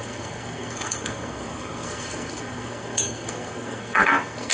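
Metal spoon knocking against a steel plate and dishes while sugar and cinnamon are spooned in: a light click about two and a half seconds in, then two louder clinks near the end.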